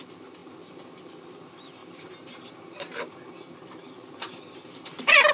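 Wood fire burning under a metal drying sheet, crackling faintly with a few scattered pops. About four and a half seconds in comes a brief, louder squeaky sound whose pitch wavers.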